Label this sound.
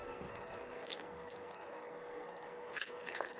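toy mouse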